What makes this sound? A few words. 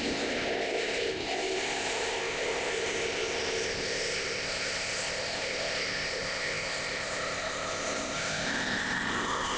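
tractor engine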